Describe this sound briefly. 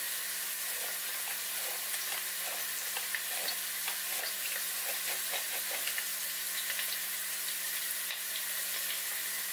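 Food sizzling and crackling as it fries in a pan.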